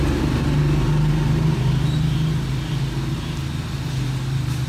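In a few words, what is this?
engine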